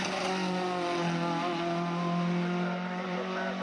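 Renault Clio RS III's 2.0-litre four-cylinder racing engine running hard at high revs as the car climbs, its pitch nearly steady.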